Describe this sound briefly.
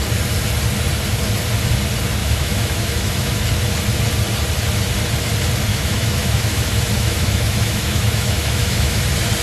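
Sausages frying in a pan, a steady hiss, over a steady low mechanical hum.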